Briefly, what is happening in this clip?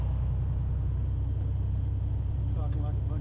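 Semi-truck cab at highway speed.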